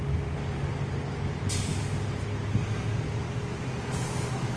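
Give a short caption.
Road traffic at an intersection: truck and car engines idling and pulling away, their pitch rising and falling.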